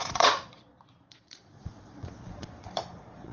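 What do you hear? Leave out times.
Plastic toy kitchen pieces clicking and knocking against each other as they are picked up and handled.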